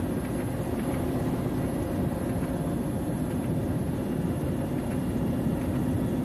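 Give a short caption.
Twin-turboshaft transport helicopter's engines and main rotor running steadily, heard inside the cockpit: a loud, even drone with a thin high whine over it.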